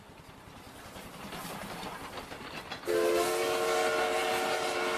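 A train rolling along the rails, its rumble growing louder, then a train horn sounding one long steady chord from about three seconds in.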